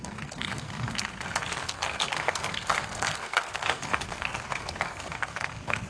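Crowd of spectators applauding, a dense patter of many hands clapping, as the players meet at the net at the end of a soft tennis match.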